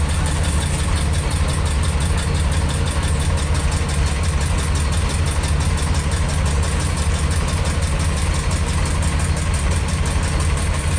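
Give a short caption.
A boat engine idling steadily: a deep, even rumble with a fast regular beat.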